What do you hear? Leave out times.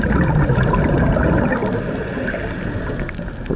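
Scuba breathing through a demand regulator, heard underwater.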